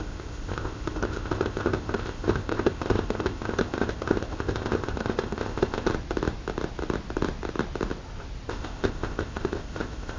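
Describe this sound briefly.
Long polished fingernails scratching and tapping on a black leather-look hand-rest cushion.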